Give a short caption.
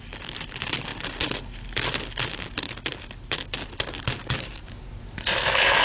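Plastic buttons, beads and sequins clicking and rattling against each other as a hand stirs and scoops them in a cloth-lined plastic bowl.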